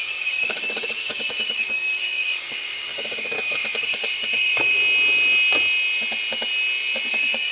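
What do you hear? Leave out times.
Phoenix three-channel mini RC helicopter's small electric motors and rotors whining steadily in flight, a high-pitched whine whose pitch wavers slightly up and down as the throttle shifts.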